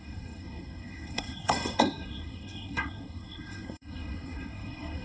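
A cricket bat striking the ball once, a sharp crack about one and a half seconds in, with fainter knocks just before and after it.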